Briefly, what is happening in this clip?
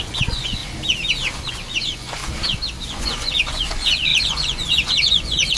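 A flock of young chickens peeping without pause, many short falling chirps overlapping one another.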